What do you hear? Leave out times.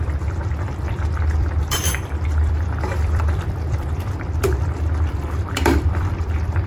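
A stainless steel ladle stirring a thick curry in a stainless steel pan.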